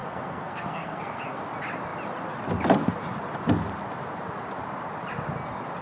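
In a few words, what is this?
horse hooves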